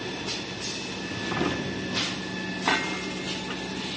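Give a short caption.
Tissue-paper converting machinery running: a steady mechanical hum with a thin high whine, broken by irregular sharp clicks and knocks.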